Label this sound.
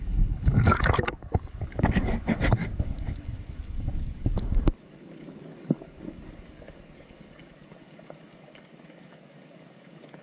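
water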